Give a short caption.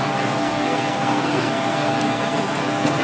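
Steady kitchen background hum and hiss, with a few light clicks and scrapes of a kitchen knife against the fish and plastic cutting board as the fish is cut up.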